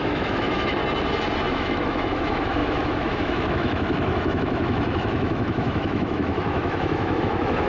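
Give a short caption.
Kawasaki-Boeing CH-47J Chinook tandem-rotor helicopter flying overhead with a water bucket slung beneath, its two rotors chopping steadily over the high whine of its twin turboshaft engines. The sound stays loud and even throughout.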